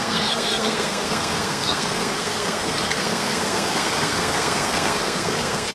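Steady rush of water pouring down a cascading waterfall, with a few short high chirps near the start and again about one and a half seconds in. It cuts off abruptly near the end.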